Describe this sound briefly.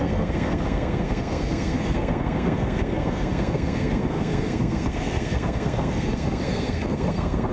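Express passenger train running at speed: a steady rumble of wheels on the track, with wind buffeting the microphone.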